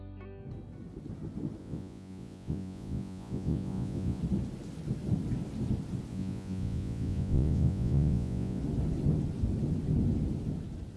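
Thunder rumbling and crackling over steady rain, building to its loudest about seven and a half seconds in and easing off near the end.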